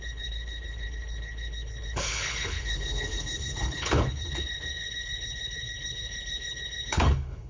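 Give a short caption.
Class 465 electric train's door warning tone sounding as the passenger doors close, with a hiss of air.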